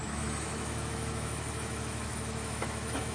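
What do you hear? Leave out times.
Hydraulic car shell baler running with a steady, engine-like hum from its power unit as its lids press a scrapped car body.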